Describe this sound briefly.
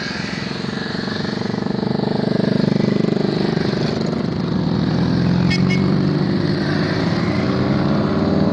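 A group of V-twin cruiser motorcycles, mostly Guerrero GVL 400s, riding past one after another.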